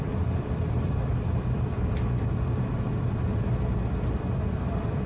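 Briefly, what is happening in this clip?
Steady low rumble of room noise.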